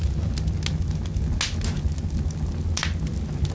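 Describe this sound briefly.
Fire crackling in a fireplace.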